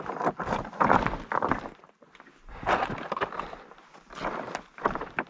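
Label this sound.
footsteps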